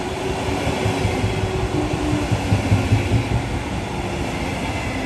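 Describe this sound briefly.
Electric passenger train of double-deck coaches with an EU47 (Bombardier TRAXX) electric locomotive at the rear, running past along the platform: continuous rumbling of wheels on rails.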